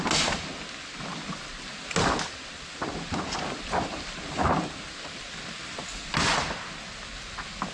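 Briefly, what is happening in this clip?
A hand tool striking wood over and over.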